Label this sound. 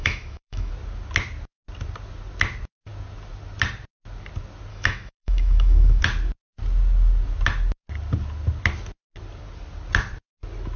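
drill pen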